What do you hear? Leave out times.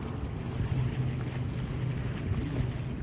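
Boat engines running with a steady low drone, with wind noise on the microphone.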